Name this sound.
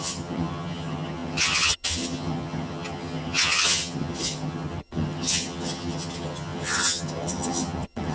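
coin acceptor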